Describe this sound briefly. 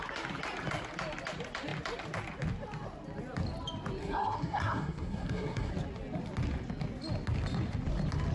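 A basketball being dribbled on a sports-hall floor.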